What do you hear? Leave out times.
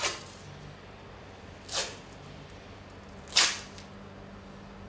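White rigid strapping tape being pulled off the roll as it is wound around a wrist.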